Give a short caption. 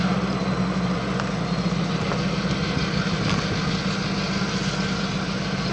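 A motor vehicle's steady low engine hum.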